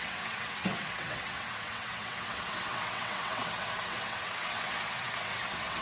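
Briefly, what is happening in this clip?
Chopped pineapple sizzling steadily in hot ghee in a pan as it is stirred with a spatula. The fruit is cooking down in its own juice.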